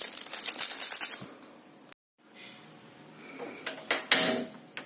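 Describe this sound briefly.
Kitchenware clinking and scraping on a plate, with many short sharp clicks broken by two brief silent cuts.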